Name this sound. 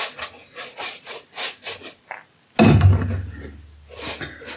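paintbrush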